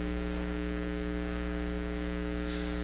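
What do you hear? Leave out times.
Steady electrical mains hum, a low buzz with many overtones, holding unchanged and covering everything else in the recording.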